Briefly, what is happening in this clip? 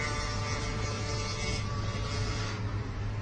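Engine and road noise heard from inside a moving car at highway speed, with a steady engine hum over tyre and wind noise.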